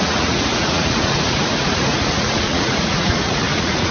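Muddy flash-flood torrent rushing through a channel and pouring over walls: a steady, unbroken rush of water.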